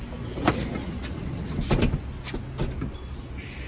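Sprinter van's sliding side door unlatched with a sharp click at its handle and slid open, with a few more knocks as it rolls along its track and comes to rest part-way open, held by the newly installed door stop.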